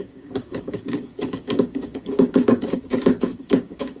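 Irregular clicks and taps of hard plastic feeder parts being handled as a nut goes into its nut trap and a screwdriver is set to a screw in the plastic mounting platform.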